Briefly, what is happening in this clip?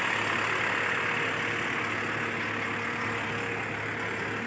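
HMT 7511 tractor's diesel engine running steadily at an even speed.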